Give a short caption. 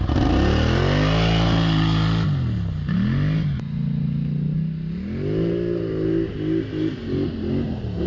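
Polaris Scrambler XP 1000 ATV's twin-cylinder engine revving up and down through several throttle surges as it is ridden through mud, the pitch rising and falling again and again. Spells of hiss and some clattering come between the revs.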